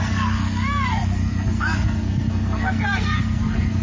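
Children's voices shouting and calling across the pitch in short, high-pitched calls, over a steady low rumble.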